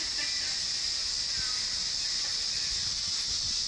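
Steady high-pitched drone of summer insects.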